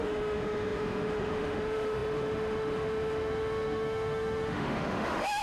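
A motor vehicle engine running at a steady pitch under a loud rushing noise. The pitch dips slightly just after the start, the drone stops about two-thirds of the way through, and a few short rising-and-falling pitched calls follow.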